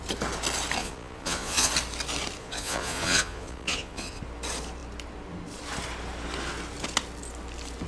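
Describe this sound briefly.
Frost in a chest deep freezer being scraped and gathered up, crisp crunching and crackling in irregular bursts with scattered clicks, over a steady low hum.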